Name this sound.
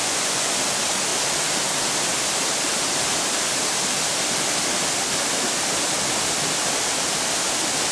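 waterfall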